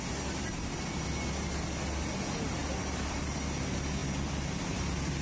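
Steady noise of nearby motor traffic, with a low engine hum underneath.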